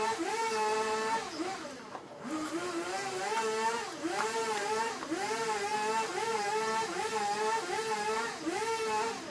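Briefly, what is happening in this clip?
A small electric motor whining at a high pitch.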